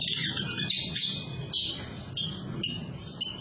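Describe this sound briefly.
A small caged songbird singing: a run of rapid high chirps and trills.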